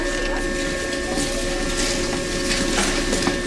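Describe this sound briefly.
Steady electrical hum of a JR 123 series electric railcar, several fixed tones under a light hiss, with scattered small clicks and knocks and no rise or fall in pitch.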